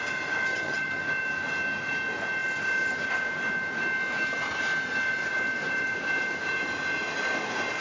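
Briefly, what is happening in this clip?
Double-stack intermodal container cars of a freight train rolling past, a steady rumble with wheels clattering over the rails. A steady high-pitched ringing tone sounds over it.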